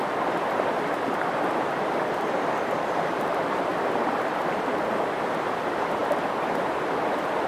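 Shallow river water flowing steadily over a pebble bed, an even rushing sound that does not change.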